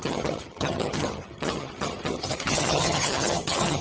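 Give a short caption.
Fireworks firing and bursting at close range: a dense, near-continuous barrage of bangs and crackles.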